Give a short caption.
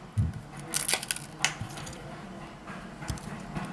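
Smartphone display module being pried off its frame with a metal pry tool while the phone is warm: irregular clicks and short scrapes of the tool and plastic parts, with a few sharper snaps.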